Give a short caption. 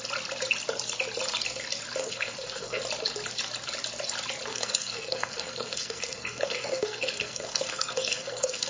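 A thin stream of water falling from a pipe spout into a fish pond, splashing and bubbling steadily, like a running tap.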